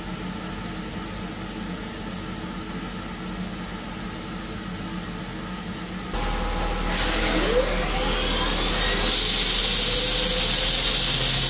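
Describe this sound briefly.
Hurco VM5i CNC machining centre running with a steady hum.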